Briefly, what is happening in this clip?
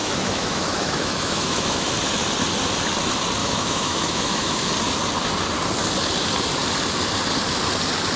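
Small waterfall spilling over a man-made stone and concrete wall into a pool: a steady rush of falling water.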